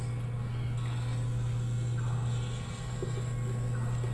Düsseldorf, Malkasten, media exhibition - düsseldorf, malkasten, media exhibition
at an media exhibition at düsseldorf malkasten building
soundmap nrw - social ambiences and topographic field recordings
Deutschland, European Union, 19 April 2010